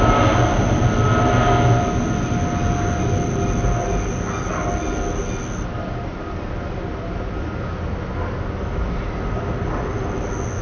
Sound effects > Vehicles
Airplane fly-over from a residential home near the airport.